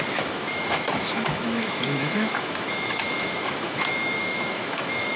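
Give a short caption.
Screwdriver and plastic dashboard trim of a Chevrolet Agile clicking and knocking as the centre panel around the air-distribution selector is worked on.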